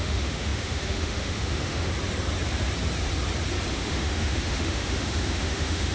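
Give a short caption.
Steady outdoor rushing noise with a heavy low rumble.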